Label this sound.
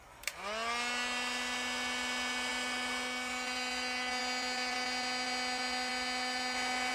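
heat gun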